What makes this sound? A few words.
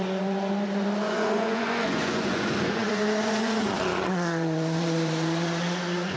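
race car engine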